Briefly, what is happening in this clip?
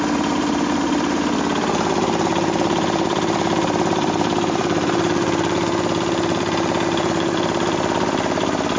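Old 8 hp diesel engine running steadily under load, driving a belt-driven kiskisan rice mill as grain passes through.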